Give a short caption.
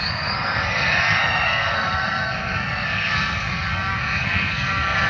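Twin Garrett TFE731 turbofans of an IAI 1124A Westwind business jet spool up to takeoff power and carry it down the runway on its takeoff roll, getting steadily louder.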